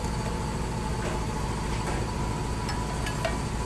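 Steady hum of workshop machinery with a faint high whine, and a few light metallic clicks as a wrench tightens the cylinder head's clamping bolts on the surfacing fixture.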